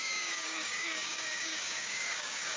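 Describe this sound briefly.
Angle grinder running with its disc cutting into the rim of a wooden vase spinning on a lathe: a high whine that wavers up and down as the disc bites into the wood, over a steady hiss of grinding.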